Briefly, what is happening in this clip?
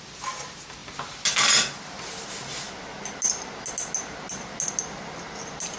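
Metal tweezers ticking and tapping against a small glass bottle and scraping in soil while moss is planted through its narrow opening. There are many light scattered clicks.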